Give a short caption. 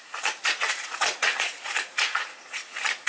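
Tarot deck being shuffled in the hands.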